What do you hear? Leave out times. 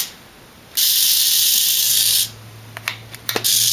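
The small electric motors of a hacked Doodle Track Car toy robot whirring in spurts, starting and stopping abruptly as its light sensors switch them on and off.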